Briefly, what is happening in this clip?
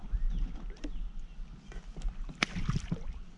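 Hooked carp thrashing and splashing at the surface beside a kayak as it is drawn in and scooped into a landing net, with scattered knocks along the way.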